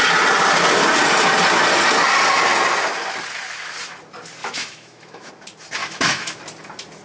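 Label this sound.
power tool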